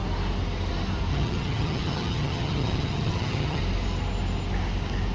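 Class 175 diesel multiple unit running in slowly alongside the platform, its underfloor diesel engines giving a steady low drone.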